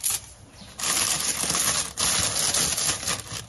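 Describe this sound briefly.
Plastic packaging and paper rustling and crinkling in short bursts as bagged clothing is handled.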